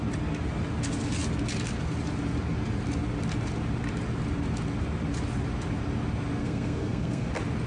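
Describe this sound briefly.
Parchment paper being pressed and smoothed by hand onto a dampened aluminium sheet pan. It gives a few short crinkles and taps.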